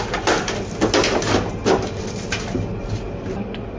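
Clear plastic packaging crinkling and rustling in several short bursts as it is handled, dying down near the end.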